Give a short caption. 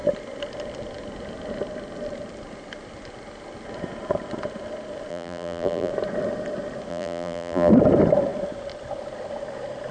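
Muffled underwater sound picked up by an action camera in its waterproof housing: a steady dull hum with a few louder swells of water noise.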